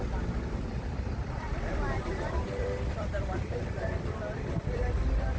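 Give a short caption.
Low, steady rumble of a bus engine and surrounding road traffic in slow, congested driving, with indistinct voices in the background.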